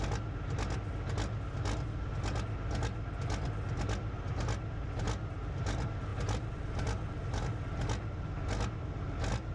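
Pro stock pulling tractor's turbocharged diesel engine idling, with a steady high whine over the low rumble and sharp ticks about twice a second.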